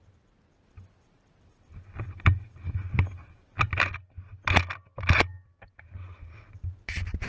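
Close handling noise on the microphone: an irregular run of sharp clicks, clinks and scrapes with a low rumble under them. It starts about one and a half seconds in and cuts off abruptly near the end.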